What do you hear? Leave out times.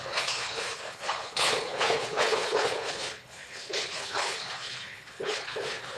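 Whiteboard eraser rubbing across a whiteboard in quick repeated strokes, a scratchy wiping sound.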